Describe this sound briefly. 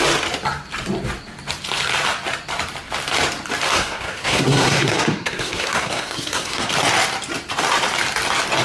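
Aluminium foil crinkling and crackling in uneven handfuls as it is peeled back and unwrapped from around a clay pot.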